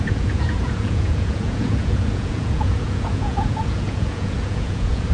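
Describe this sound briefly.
Poultry calling, a scattering of short, fairly faint calls over a low steady rumble.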